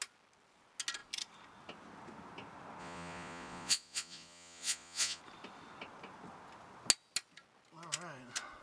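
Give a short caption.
Torque wrench tightening cylinder head bolts to their final torque.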